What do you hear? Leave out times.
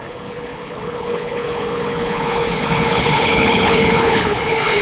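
Electric multiple-unit trains running through a station.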